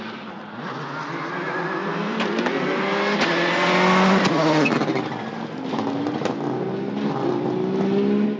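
Subaru Impreza rally car's turbocharged flat-four engine accelerating hard past at full stage pace. The revs climb and drop through several gear changes, loudest about halfway through.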